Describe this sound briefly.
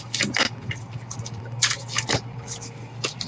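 Baseball trading cards being handled and sorted by hand: faint scattered slides, rustles and small clicks.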